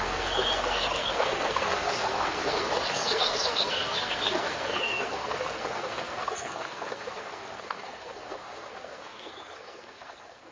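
Water dripping and splashing off a kayak paddle as it dips and moves through the swamp water, with small birds chirping now and then. The sound fades away steadily over the second half.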